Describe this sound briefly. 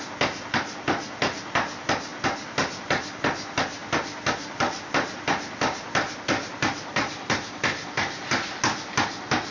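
Mechanical power hammer forging a hot Damascus steel billet.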